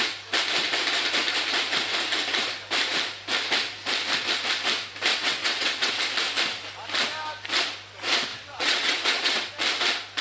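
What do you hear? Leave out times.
Snare drums of a cadet drum corps beating a steady marching rhythm of quick, sharp strikes.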